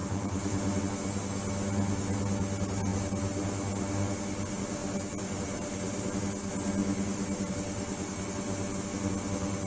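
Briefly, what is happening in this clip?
Ultrasonic cleaning tank running: a steady buzzing hum with a thin, high whine above it.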